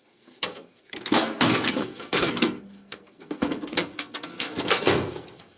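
Steel Craftsman tool cabinet drawers being slid shut and pulled open, with a run of clanks and rattles of metal starting about half a second in.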